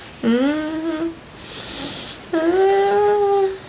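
A voice humming two drawn-out tones, the first sliding upward and the second held level, each about a second long, with a short breathy hiss between them.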